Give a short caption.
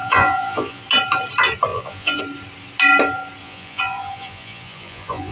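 A spoon knocking against the sides of an aluminium cooking pot while stirring sliced onions frying in oil. The pot rings after each irregular clank, about a dozen in all.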